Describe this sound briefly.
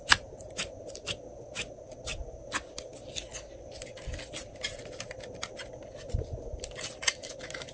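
Glossy slime being squeezed, poked and pulled by hand, giving irregular sharp sticky clicks and pops, with a couple of brief pauses.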